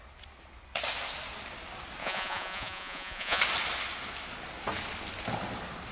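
Ice hockey play: skate blades scraping and hissing on the ice, coming in suddenly about a second in, with several sharp clacks of sticks and puck. The loudest clack comes about three and a half seconds in.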